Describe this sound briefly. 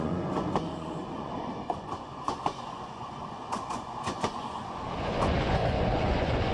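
Moving passenger train, its wheels clicking over the rail joints.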